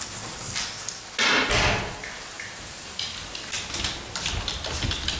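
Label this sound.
door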